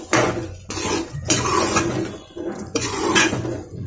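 Metal ladle stirring thick cooked millets in an aluminium pressure cooker, scraping and knocking against the pot with sharp clinks about every half second.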